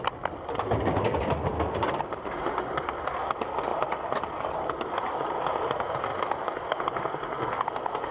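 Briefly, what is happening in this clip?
Skateboard wheels rolling over asphalt and concrete sidewalk, a steady rumble with frequent clacks as the wheels cross cracks and seams.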